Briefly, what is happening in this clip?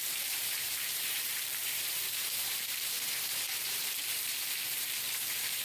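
Heavy rain falling steadily on roofs and paving, a continuous hiss.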